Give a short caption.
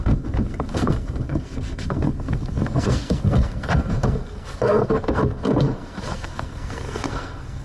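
Handling noise from hands and clothing working around a car door with a plastic trim tool.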